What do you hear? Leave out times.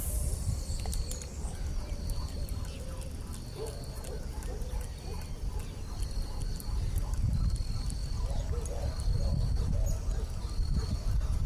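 Outdoor pond-bank ambience: insects chirping steadily in a high, evenly repeating pattern over a low rumble.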